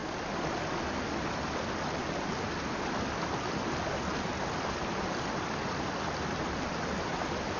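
Small mountain creek running over boulders and cobbles in small cascades: a steady, even rush of water.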